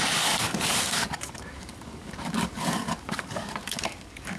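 Packing tape on a cardboard box being cut and pulled loose: a rasping tear for about the first second, then lighter scrapes and taps as the cardboard is handled.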